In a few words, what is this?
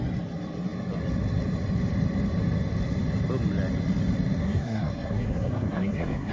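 kerosene heater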